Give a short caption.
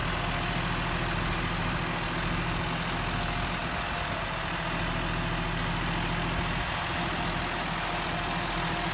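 John Deere 5310's three-cylinder diesel engine running steadily under load as the tractor pulls an 11-tine cultivator through the soil with the implement lowered fully.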